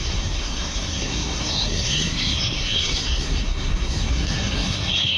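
Outdoor ambience: birds chirping over a steady low rumble. About five seconds in, a loud, steady high-pitched buzz starts.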